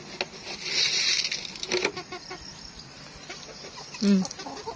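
Backyard native chickens clucking: a few short clucks around two seconds in and a louder short, low call about four seconds in, with a brief rustle about a second in.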